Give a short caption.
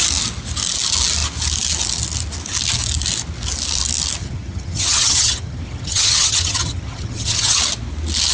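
Long fingernails scratching a printed shopping bag in dry, scratchy strokes.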